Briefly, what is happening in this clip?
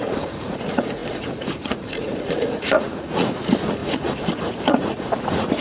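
Scattered light clicks and taps of hands and a tool working on the engine's valve-cover area.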